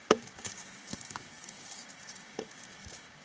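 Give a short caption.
Blows of a hand chopping tool striking wood.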